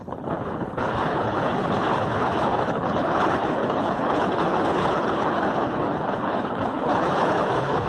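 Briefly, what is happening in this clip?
Motorboat under way, heard mostly as loud, steady wind buffeting the microphone, mixed with water rushing along the hull.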